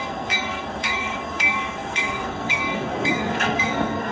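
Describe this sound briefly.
Norfolk Southern diesel locomotives rumbling slowly past in a rail yard.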